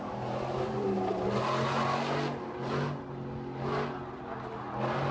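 Ford pickup truck drifting, its engine revving hard in repeated surges, with three short bursts of throttle about a second apart in the second half.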